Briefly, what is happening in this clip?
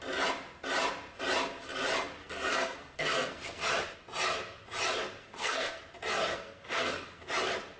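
Belt sander running steadily with a whine, beveling the edge of a wooden transom form.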